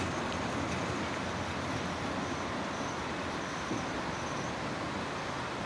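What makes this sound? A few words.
streetcar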